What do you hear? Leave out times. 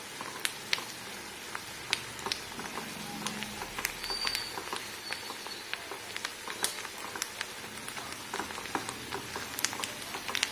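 Sago pearls cooking in pink sugar syrup at a hard boil on high heat, with many irregular pops and crackles of bursting bubbles over a steady hiss.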